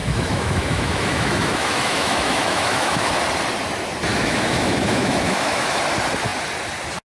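Ocean surf washing onto a beach, a steady rushing wash of waves. The sound changes abruptly about two-thirds of the way through and cuts off suddenly near the end.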